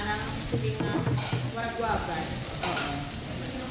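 Slices of samgyeopsal pork belly sizzling steadily on a hot tabletop grill plate.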